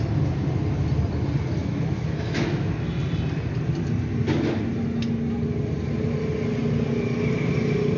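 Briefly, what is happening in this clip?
Steady low rumble of a running engine, with a few sharp knocks scattered through it.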